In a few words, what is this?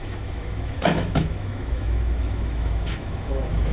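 dough mixer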